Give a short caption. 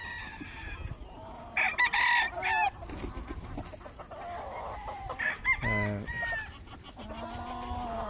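Many gamecocks crowing and clucking, several birds calling over one another.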